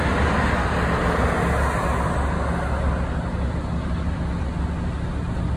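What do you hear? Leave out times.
Street traffic.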